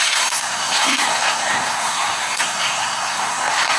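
A few sharp clicks and taps of saddle tack being handled on a horse, the clearest about half a second in and again just past halfway, with faint voices in the background.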